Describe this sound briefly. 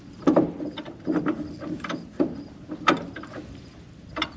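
Hand wrenches working on farm machinery: irregular metal clinks and knocks.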